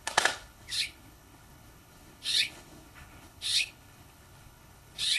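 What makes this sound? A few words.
northern cardinal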